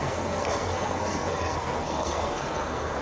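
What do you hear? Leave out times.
Steady rush of a small waterfall pouring into a pond, with a few splashes from a hooked bass thrashing at the surface.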